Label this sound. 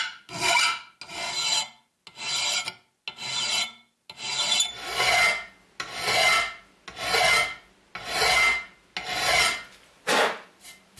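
file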